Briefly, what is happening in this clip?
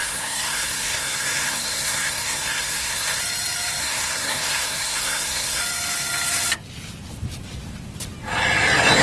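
Battery-powered electric winch running steadily under load with a whine as it hoists a heavy myrtlewood root section on chains.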